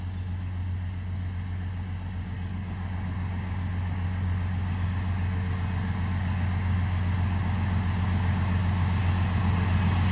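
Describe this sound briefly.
ST40s diesel locomotive hauling a freight train as it approaches: a steady low engine drone that grows louder throughout.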